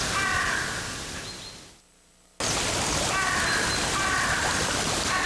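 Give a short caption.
Crows cawing over and over in quick series.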